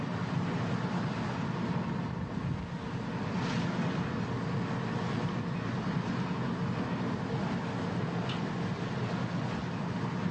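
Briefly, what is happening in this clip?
Steady engine drone of a boat underway at sea, mixed with wind and water noise on the microphone.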